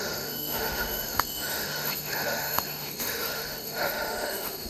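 Footsteps on dry fallen leaves, about one step a second, over a steady high insect whine.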